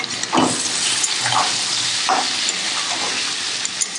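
Fried jackfruit seeds and yardlong beans sizzling in hot oil in a pan, with a spatula stirring and scraping through them in several strokes about once a second.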